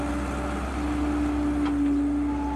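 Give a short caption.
Cat E120B hydraulic excavator running steadily as it digs, a held tone coming and going over its engine drone.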